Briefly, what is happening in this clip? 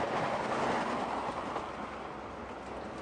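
A Hudswell-Clarke 0-6-0 diesel-mechanical narrow-gauge locomotive.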